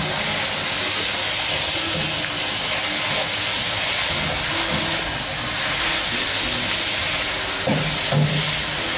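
Raw chicken pieces sizzling in hot oil with fried onion and garlic in a non-stick wok, stirred with a spatula: a steady frying hiss.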